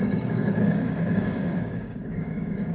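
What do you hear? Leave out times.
Layered cassette tape loops played on Walkmans through a small mixer.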